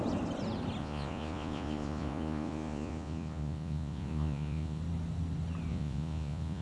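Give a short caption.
Outdoor field recording of many small birds giving quick, high chirps and calls over a steady low background rumble.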